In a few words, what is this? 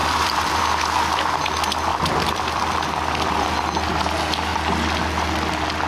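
sizzling egg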